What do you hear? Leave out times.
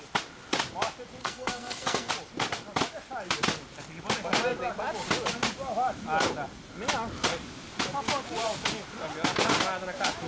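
Bundles of harvested rice stalks being beaten by hand against a wooden threshing table by several people at once: a continuous run of sharp, irregular thwacks as the grain is knocked off the stalks.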